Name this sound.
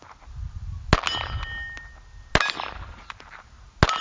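pistol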